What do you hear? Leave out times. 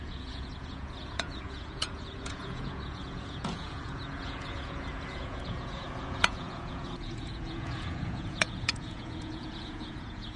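Steady outdoor background with a low rumble.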